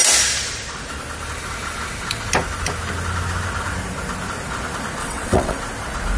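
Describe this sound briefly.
Workshop handling noise.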